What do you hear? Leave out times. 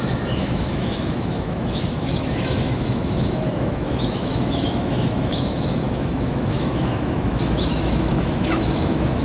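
Small birds chirping, a steady string of short high calls repeating, over a constant low outdoor hum.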